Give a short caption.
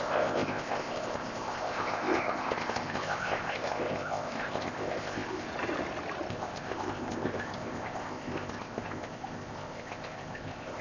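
Broken ice floes and slush jostling in the water at the shoreline: a steady watery wash with many small scattered clicks and tinkles.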